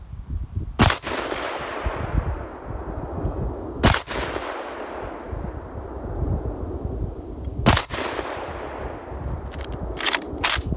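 Three single rifle shots from a Gewehr 43 semi-automatic rifle in 7.92×57mm Mauser, spaced about three to four seconds apart, each followed by a long echo that fades away. Near the end come two sharp clacks as the rifle is handled at the magazine.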